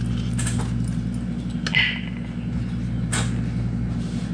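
A pencil set down on a painted tray, making one sharp clack with a short ring about two seconds in. Around it, faint rustles of handling cardboard tubes and soil over a steady low hum.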